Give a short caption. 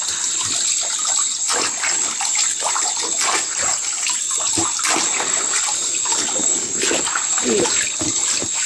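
Shallow stream water splashing and trickling in irregular bursts as hands rub and wring a bundle of crushed fish-poison root in it, working the milky poison out into the pool.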